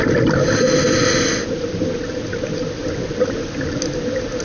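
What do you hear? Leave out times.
Scuba diver breathing through a regulator, heard underwater: loud spells of gurgling exhaled bubbles alternate with a higher hiss of air on the inhale, slow and irregular.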